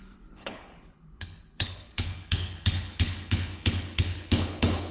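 Ball-peen hammer tapping a 12 mm quarter-inch-drive socket on an extension to drive valve seals onto the valve guides of an LS cylinder head: a couple of spaced taps, then a steady run of about three taps a second. The tone of the taps changes as each seal bottoms out on its guide.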